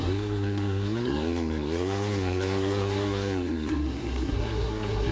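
A 6x6 mini truck's engine revs up and down as it is driven hard. It climbs about a second in, holds high, drops away around four seconds and revs up again near the end.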